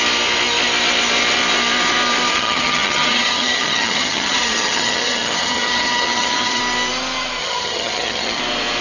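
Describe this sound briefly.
Skil 14-amp router spinning a 2-inch flattening bit, running steadily as it is passed back and forth across a board on a router sled, surfacing it flat.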